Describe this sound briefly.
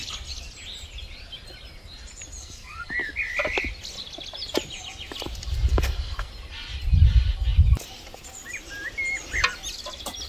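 Rural outdoor ambience: small birds chirping and chickens clucking, with a few sharp clicks and occasional low rumbles.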